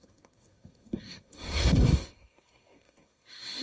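A person breathing out hard close to the microphone about two seconds in, then a softer breath near the end, with near silence in between.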